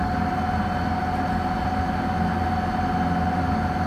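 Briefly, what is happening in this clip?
Steady background hum with a constant mid-pitched whine.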